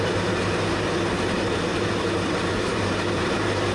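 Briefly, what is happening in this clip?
Race car engine heard from inside the cabin, running steadily at moderate revs with tyre and road noise while cruising in line under the safety car.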